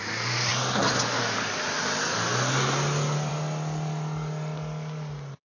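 Off-road jeep engine revving hard under load as it drives through a muddy water pit, its pitch climbing twice and then holding high, with a hiss of splashing and a sharp knock about half a second in. The sound cuts off suddenly near the end.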